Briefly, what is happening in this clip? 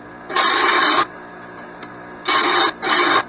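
Arc welder laying short welds on a mower blade.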